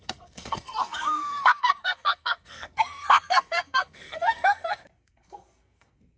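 A person laughing hard in a rapid run of short, high-pitched bursts, stopping about four and a half seconds in.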